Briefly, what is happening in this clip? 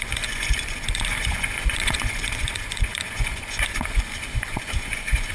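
Downhill mountain bike rattling over a rough trail, with a steady rumble from the tyres and frequent irregular sharp knocks and clatter, heard close through a chest-mounted camera.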